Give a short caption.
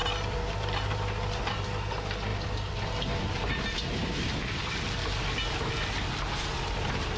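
Ford New Holland 7740's 5.0-litre four-cylinder diesel engine running steadily under load, pulling a four-furrow reversible plough, with a constant whine over the low engine rumble and a crackling noise on top.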